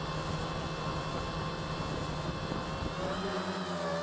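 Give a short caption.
Electric motors and propellers of a tricopter running with a steady, slightly wavering hum.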